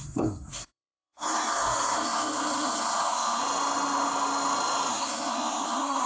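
A sharp knock, then an electric rotary buffing polisher with a foam pad runs steadily on a car's painted hood for paint correction, a constant motor whine whose pitch dips slightly about halfway.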